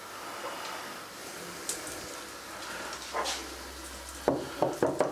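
Pieces of dry reef rock being handled and set into an empty glass aquarium, with rustling and a few light clicks, then a run of short knocks about four seconds in as the rock meets the glass bottom and the other rocks.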